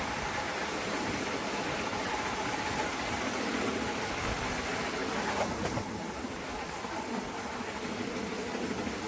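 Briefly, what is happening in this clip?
Passenger train running on the rails, a steady rumble heard from on board.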